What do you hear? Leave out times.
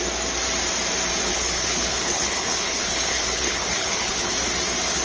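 Nakamura-Tome WT-300 CNC turning/milling center running: a steady machine hum and hiss with a thin, steady whine over it.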